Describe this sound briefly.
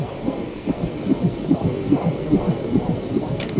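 Fast fetal heartbeat from an ultrasound scan.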